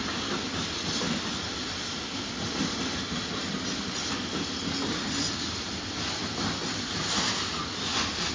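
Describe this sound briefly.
Long freight train of intermodal container flat wagons rolling past at steady speed: continuous rumble of the wheels on the rails with the clatter of wheelsets over rail joints.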